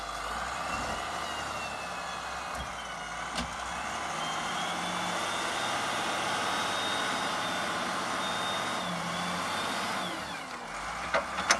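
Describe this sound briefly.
Volvo BM 4500 wheel loader's diesel engine working hard under load while it digs and lifts overburden. The engine swells and eases several times as the bucket is worked.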